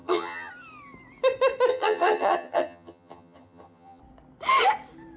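High-pitched laughter: a short laugh just after the start, a quick run of giggles from about a second in, and another burst of laughter near the end.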